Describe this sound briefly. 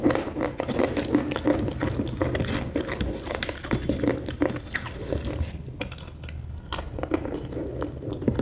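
Close-miked chewing and biting, with crunchy bites, as a mouthful of food is eaten by hand.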